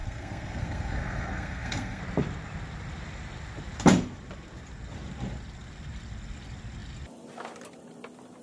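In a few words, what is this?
ambient noise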